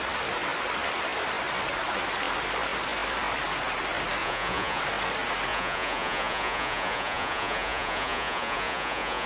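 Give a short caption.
Small mountain stream rushing and splashing over rocks, a steady, even rush of water.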